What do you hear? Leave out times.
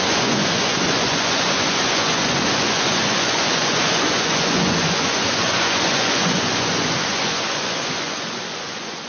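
Manai Falls, a waterfall dropping into a narrow river gorge.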